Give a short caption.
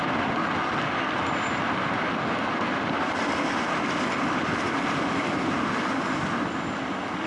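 Car driving on city streets.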